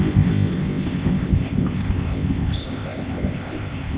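Single-engine floatplane's propeller engine running at takeoff power as it skims across the water on its floats: a steady, even drone.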